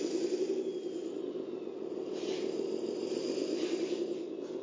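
Scale RC crawler's electric motor and gearbox running with the upturned car's wheels spinning freely, a steady whirring gear noise whose pitch swells and falls back twice. A hand rubbing the spinning tires adds short scrapes, a few times in the second half.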